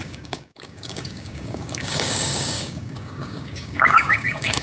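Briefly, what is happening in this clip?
Domestic geese calling in short honks and cackles, in clusters through the clip, with wet clicking of their bills dabbling in a watermelon rind.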